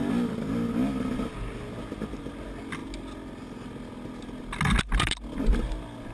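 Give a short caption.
KTM off-road dirt bike engine being ridden on and off the throttle, its pitch rising and falling again and again. Sharp knocks and clatter come now and then.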